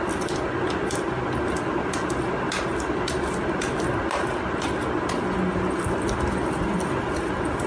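Hands kneading damp fuller's earth (multani mitti) clay in a plastic bowl: soft handling noise with scattered sharp clicks, the loudest about four seconds in, over a steady background hum.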